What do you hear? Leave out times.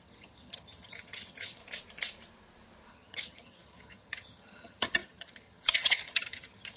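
Finger-pump spray bottles of Distress Oxide ink misting onto card.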